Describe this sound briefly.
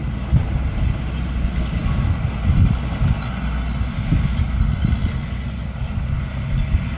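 John Deere 4055 tractor's six-cylinder diesel engine running steadily at a distance as it pulls a round baler across the field, with irregular low thumps.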